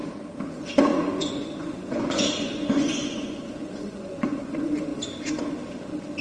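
Tennis rally: racquets strike the ball every second or two, with short high squeaks of shoes on the court between shots. The sound echoes in a large indoor hall.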